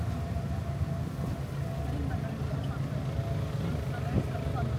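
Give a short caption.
Ride inside an open-sided electric tricycle (e-trike).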